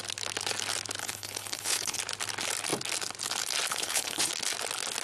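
Plastic wrapper of a package of Coca-Cola Oreo cookies crinkling as it is handled and opened, a continuous run of crackles.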